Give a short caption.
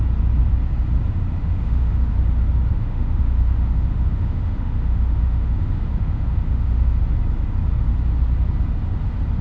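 Low, steady rumble of a freight train of covered hopper cars rolling past, heard from inside a stopped car.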